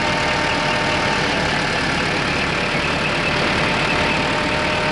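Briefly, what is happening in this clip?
Massey Ferguson 385 tractor's four-cylinder diesel engine running steadily while driving a wheat thresher through its PTO shaft, the thresher's drum and belts running with it. A faint, slowly wavering whine rides over the steady drone.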